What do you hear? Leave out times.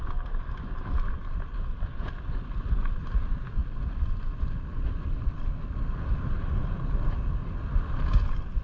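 Mountain bike ridden fast down a dry dirt trail: a steady rush of wind on the microphone over the tyres rolling on dirt and the bike rattling, with a few sharp knocks from bumps in the trail.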